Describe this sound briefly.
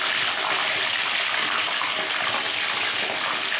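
Hot oil sizzling steadily in a wok as leaf-wrapped ketupat palas deep-fry, the hiss slowly dying down.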